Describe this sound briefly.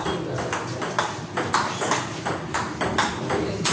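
Table tennis ball clicking off bats and the table in a doubles rally.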